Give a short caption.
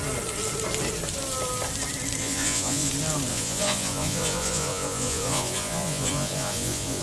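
Raw lamb sizzling on a hot jingisukan dome grill, a steady frying hiss.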